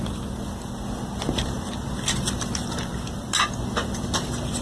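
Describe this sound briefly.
Light, scattered clicks and taps from hands handling a circuit board and tools.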